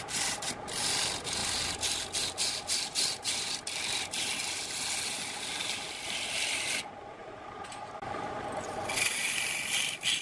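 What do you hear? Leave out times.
A hand-held turning tool cutting into a wooden vase blank spinning on a wood lathe: a continuous scraping hiss as shavings are peeled off, broken by many brief gaps where the tool lifts off the wood.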